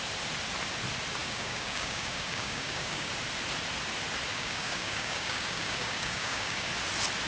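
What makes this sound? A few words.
dam spillway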